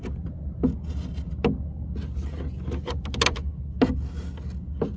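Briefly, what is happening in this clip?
Hot stapler plastic-repair tool working a staple into a plastic truck splash guard: irregular sharp clicks and taps over a steady low hum.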